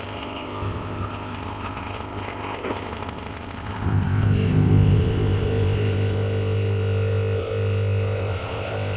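1969 Johnson 6 hp outboard, a two-cylinder two-stroke, running at low speed, then throttled up about four or four seconds in: the revs rise and the engine holds a steady, louder running speed as the boat gets underway.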